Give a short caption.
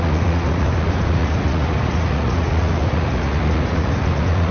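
Steady in-flight cabin or airframe noise of a light aircraft: a constant low engine and propeller drone under loud, even wind rush, with no change in power.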